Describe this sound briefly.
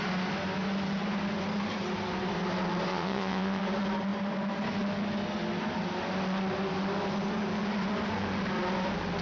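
A pack of 2-litre hot rod race cars running hard around a short oval, several engines blending into one loud, steady sound that rises and falls slightly as the cars pass.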